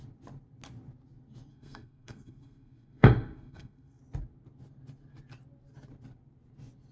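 Tarot cards being shuffled by hand: a run of light clicks and flicks, with a sharp thump about three seconds in and a lighter one about a second later.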